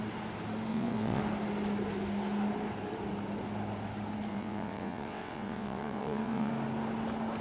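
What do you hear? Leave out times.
Personal watercraft engine running hard and steady, pumping water up the hose to the JetBlade, with a steady drone and the hiss of the water jets.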